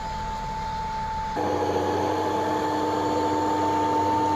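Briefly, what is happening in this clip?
Steady mechanical hum and whine of a large tractor pulling a multi-row planter, heard from inside a vehicle cab.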